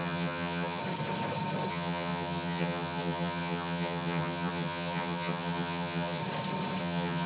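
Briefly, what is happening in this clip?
Steady mechanical drone of a running engine or motor, unchanging throughout, with a low hum and a few thin steady whining tones over it.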